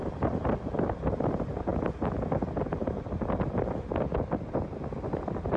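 Wind buffeting a phone's microphone: a loud, gusty rumble with irregular pops.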